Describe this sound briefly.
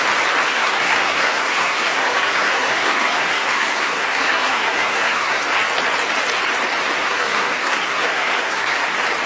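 A large crowd applauding.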